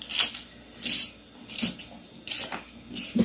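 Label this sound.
knife cutting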